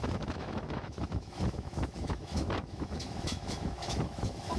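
Tractor engine running while it tows a passenger trailer, with the trailer rattling and knocking as it rides over a bumpy track.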